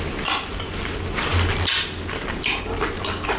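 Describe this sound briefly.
Close-miked messy eating of a whole ripe mango: biting into the juicy flesh, sucking and chewing.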